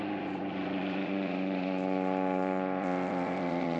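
A motor engine running steadily, its pitch dropping slightly in the second half.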